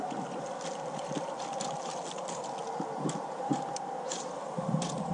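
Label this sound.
wind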